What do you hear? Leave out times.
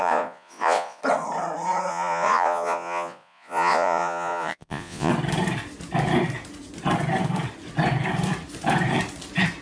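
A dog vocalising in a speech-like way with wavering, pitched moans.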